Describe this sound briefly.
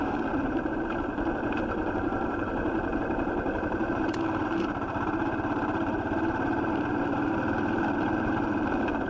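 Motorcycle engine running steadily at low speed, heard from on the moving bike. A few sharp knocks cut through.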